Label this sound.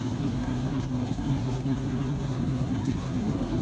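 lawn mower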